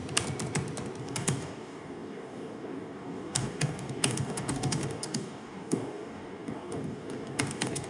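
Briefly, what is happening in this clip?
Computer keyboard typing: several quick runs of keystrokes separated by short pauses, over a steady low hiss.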